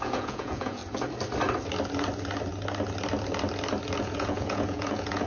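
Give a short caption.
Electric meat grinder running steadily, its motor humming under a dense, fast rattling crackle as the auger crushes chocolate-covered Snickers-style candy bars and pushes them out through the plate.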